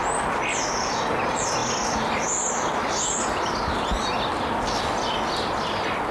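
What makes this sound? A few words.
bird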